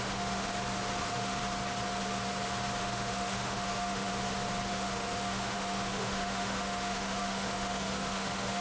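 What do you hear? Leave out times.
Steady background hiss with a constant low hum and a faint steady whine, unchanging throughout: the recording's noise floor with electrical hum, and no other sound.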